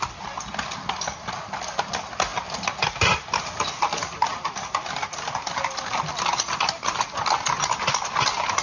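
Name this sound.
horse hooves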